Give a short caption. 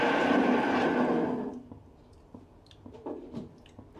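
A small electric motor whirring steadily, the way a kitchen blender or mixer runs.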